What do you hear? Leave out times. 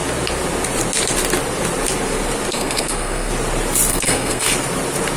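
Plastic wrapper of a candy bar crinkling and clicking as fingers handle and squeeze it: sparse, irregular crisp clicks.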